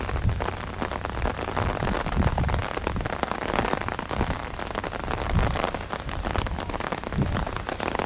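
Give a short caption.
Steady rain pattering as a dense crackle of drops, with a low rumble and occasional low thumps underneath.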